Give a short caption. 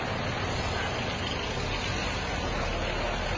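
Steady street noise of cars driving past.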